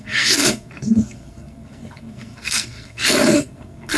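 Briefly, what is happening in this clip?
A person slurping bibim-guksu (thin noodles in spicy sauce) off chopsticks: a series of short, sharp slurps, with quieter chewing between them.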